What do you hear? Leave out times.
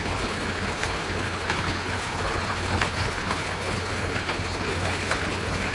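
Steady rain falling, with scattered drops ticking sharply on a nearby surface, over a constant low rumble.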